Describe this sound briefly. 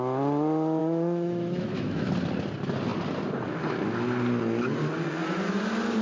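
Opel Astra and Opel Corsa rally cars driven hard past the camera one after another. Their engines rev up through the gears in repeated rising sweeps, each ended by a sharp drop at a shift or a lift off the throttle.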